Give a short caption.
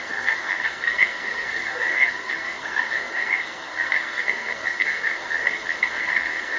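Night chorus of frogs: many high calls overlapping into a steady, pulsing chorus.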